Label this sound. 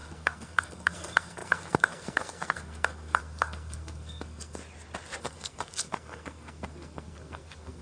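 footsteps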